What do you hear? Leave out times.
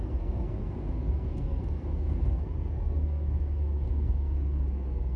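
A car driving along a city street: a steady low rumble of engine and tyres on the road.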